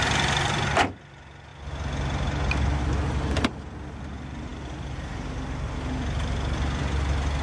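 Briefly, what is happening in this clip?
Turbocharged four-cylinder of a 2012 Mini Cooper John Cooper Works Coupe idling steadily.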